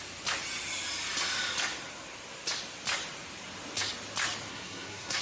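Bag-making machine for flower-packaging film running: a steady hum with sharp clacks, mostly in pairs, about once every second and a half as the pneumatic sealing and cutting heads cycle.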